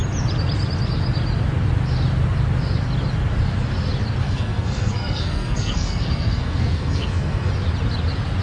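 Birds chirping over a steady low rumble of city traffic.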